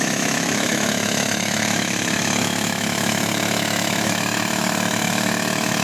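ATV engine running steadily at a held throttle, with no rise or fall in pitch, while its rear wheel spins in deep mud and flings it out.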